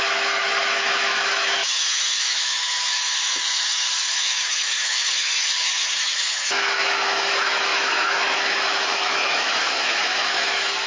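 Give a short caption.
Vacuum cleaner running with a brush attachment worked over a vinyl car dashboard: a steady rushing hiss of suction with a motor whine in parts, changing abruptly several times.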